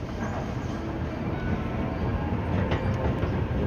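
Airport moving walkway running with a steady low mechanical rumble, with a couple of light clicks about three seconds in.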